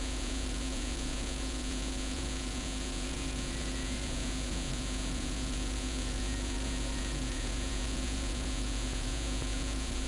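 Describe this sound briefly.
Steady electrical hum with an even hiss behind it, unchanging throughout: the recording's own background noise.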